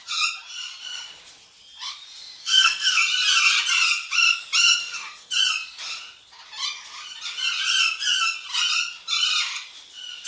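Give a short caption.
Golden conure chattering, a rapid run of short squeaky calls in bouts with brief pauses.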